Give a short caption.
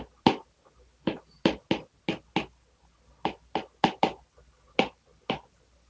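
Stylus tip tapping and ticking on an iPad's glass screen while letters are hand-written: about fifteen faint, sharp taps at an uneven pace.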